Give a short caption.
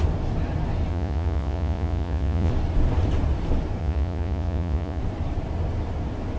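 Steady low rumble of a MAN Lion's City articulated bus with a biogas engine driving at road speed, engine and tyre noise heard inside the passenger cabin.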